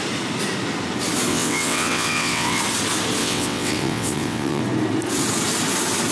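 Close handling noise of fingers working a fishing rig: light rubbing and small clicks of line, hooks and bait in two spells, over a steady low background hum.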